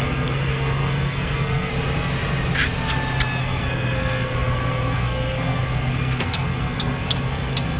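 Case IH Puma 200 CVX tractor's six-cylinder diesel running steadily under load, heard from inside the cab, with the engine note sinking slowly as the exhaust brake holds the loaded tractor back on a downhill. A few light clicks sound about three seconds in and again near the end.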